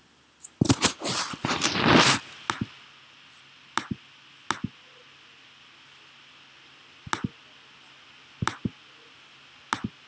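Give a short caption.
Computer keyboard typing in three short runs, with single mouse clicks scattered between them. A faint steady hiss runs underneath.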